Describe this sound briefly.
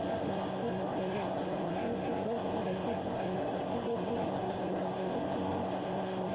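Steady, unbroken rumbling noise with no pauses.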